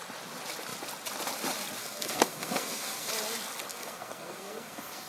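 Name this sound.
swimmer splash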